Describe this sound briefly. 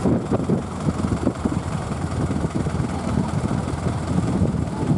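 Road traffic with a small box truck's engine idling close by, a steady low hum, while gusts of wind rumble on the microphone.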